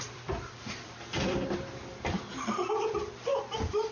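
Scuffling and thumps of two people grappling in a staged fight, with clothes rustling and bodies knocking. In the second half come short, broken vocal sounds, strained grunts and stifled giggles.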